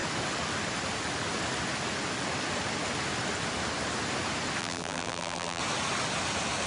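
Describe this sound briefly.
Small rocky creek rushing over stones, a steady loud water noise.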